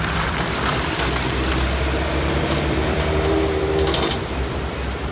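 2013 Ford F450 bucket truck's engine running as the truck drives away, a steady low rumble that eases off slightly near the end.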